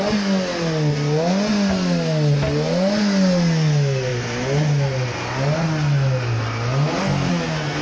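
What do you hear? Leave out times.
Alfa Romeo MiTo's engine revved over and over while the car stands still.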